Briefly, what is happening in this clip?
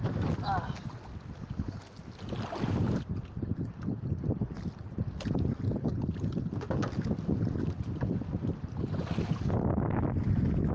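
Wind buffeting the microphone on an open fishing boat at night, a loud uneven rumble with no steady engine tone.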